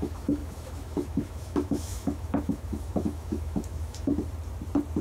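Dry-erase markers writing on whiteboards: a quick, irregular run of short strokes.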